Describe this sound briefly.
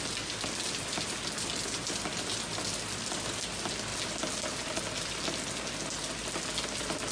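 Steady rain falling on a wet wooden deck and the trees around it: an even hiss filled with many small drop hits.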